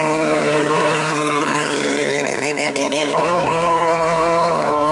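Longtail racing boat engine running flat out at a steady high pitch, its note wavering up and down for about a second near the middle before settling again.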